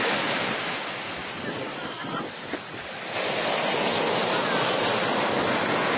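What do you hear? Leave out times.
Ocean surf breaking and washing up the beach.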